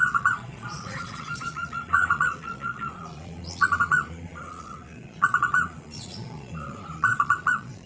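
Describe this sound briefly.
Zebra dove (perkutut) cooing.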